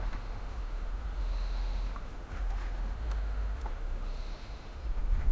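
Wind rumbling on the microphone, growing louder about four and a half seconds in, with a few faint clicks and two faint high-pitched notes.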